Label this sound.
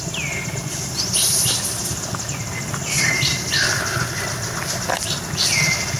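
animal call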